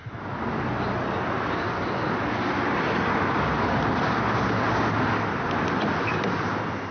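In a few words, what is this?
car engine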